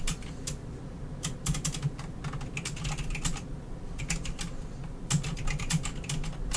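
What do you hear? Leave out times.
Typing on a computer keyboard.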